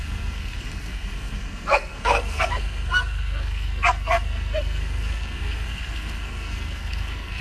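Caged dogs barking: a cluster of short barks between about one and a half and four and a half seconds in, over a steady low rumble.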